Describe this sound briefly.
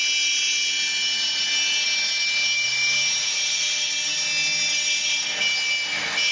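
Laguna Swift CNC router routing 1/2-inch plywood: the spindle whines steadily while the router bit cuts, with lower tones that shift as the gantry moves the head, over the steady drone of a dust collector.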